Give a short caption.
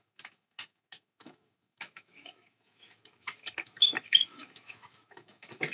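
Antique auger bit in a hand brace boring into a wooden block.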